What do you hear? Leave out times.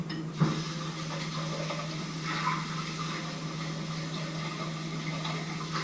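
Washing up at a kitchen sink: tap water running while dishes and cutlery clink and clatter now and then.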